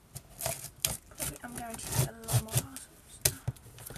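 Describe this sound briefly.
Scissors cutting the packing tape on a cardboard box, and hands working the box open: a run of snips, rustles and crackles.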